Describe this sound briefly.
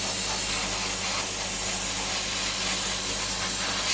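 Airbrush spraying paint, a steady hiss that stops briefly a few times and starts again, over a steady low hum.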